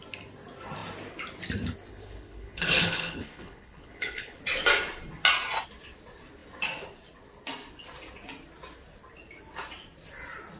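Metal spoons clinking and scraping against stainless steel plates, a series of sharp knocks with short ringing, the loudest about two and a half seconds in.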